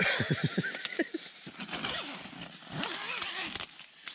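Nylon sleeping bag and tent fabric rustling as a man struggles out of his bag, with a few short grunting noises from him about a second in. Near the end the tent door zipper is pulled open.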